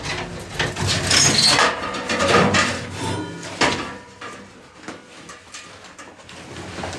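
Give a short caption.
Irregular knocking and clattering, a string of separate knocks and clicks that come in louder clusters.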